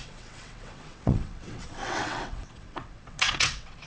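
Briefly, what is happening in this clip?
Plywood jig parts being handled on a cutting mat.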